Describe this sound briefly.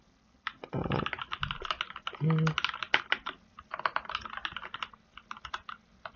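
Computer keyboard typing, quick runs of key clicks in several bursts with short pauses between them.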